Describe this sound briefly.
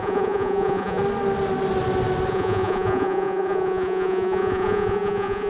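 Brushless motors and propellers of a 250-size FPV racing quadcopter whining at a steady pitch.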